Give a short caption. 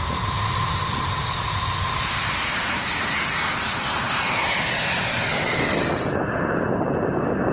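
A Boeing B-52 Stratofortress's eight jet engines running at takeoff power as it climbs out and passes by.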